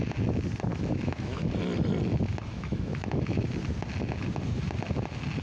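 Wind buffeting the microphone: a steady, fluttering rumble with crackles.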